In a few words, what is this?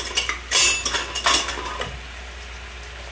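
kitchen utensils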